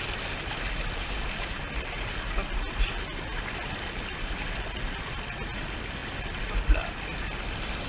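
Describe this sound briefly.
Small rocky mountain stream rushing over stones: a steady noise of running water.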